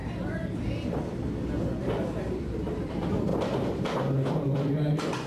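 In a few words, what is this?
wrestling match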